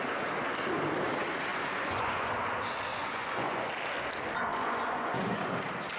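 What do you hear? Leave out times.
Echoing ice-rink noise during hockey practice: a steady, loud wash of sound with scattered sharp knocks from hockey sticks and pucks, and indistinct voices.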